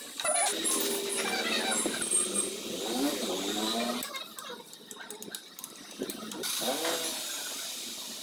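A motor engine runs and revs for several seconds, its pitch rising and falling, then fades. Light metallic clinks of hand tools on the engine follow in the middle.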